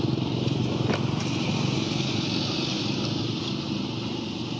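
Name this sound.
vehicle engine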